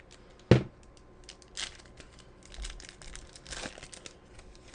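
Foil wrapper of a trading-card pack crinkling and tearing as it is cut with a knife and pulled open, with scattered crackles and one sharp knock about half a second in.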